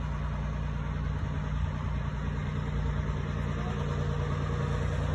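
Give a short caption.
Vintage double-decker bus engine running steadily with an even low beat.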